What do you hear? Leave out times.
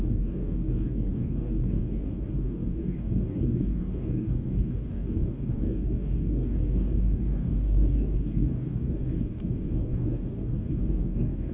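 Steady low rumble of a jet airliner's engines and airflow heard inside the passenger cabin during the descent.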